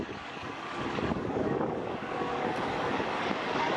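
Wind buffeting the microphone over the running rumble of a Great Coasters International wooden roller coaster train going down its first drop.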